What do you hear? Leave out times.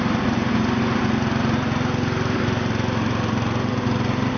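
MTD ride-on lawn tractor's engine running at a steady speed while the tractor is driven along.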